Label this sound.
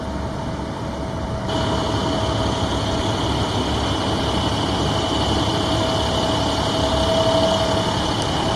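truck engine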